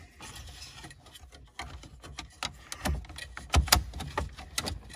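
Hard plastic clicking and knocking as a radio dash-kit trim piece is pushed and snapped into place around a car stereo in the dash, with the loudest knocks about three to four seconds in.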